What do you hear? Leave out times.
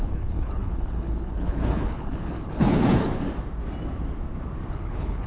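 Roadside traffic noise: a steady low rumble.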